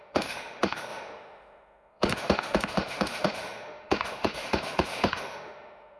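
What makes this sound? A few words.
rifle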